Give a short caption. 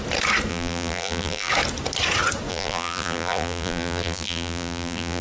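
A hand scooping and scraping freshly ground wet coconut-and-chilli paste out of a traditional stone wet grinder: a series of short, irregular wet scrapes and squishes.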